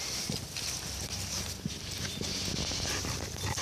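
A few faint, irregular soft thumps of footsteps on grass, over a quiet outdoor background.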